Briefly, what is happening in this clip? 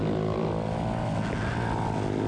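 Several pit bike engines running at once, their pitches rising and falling and crossing as the riders rev, shift and brake around the track.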